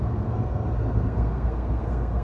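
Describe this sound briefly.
Tokyu new 5000 series electric train running, heard from just behind the driver's cab.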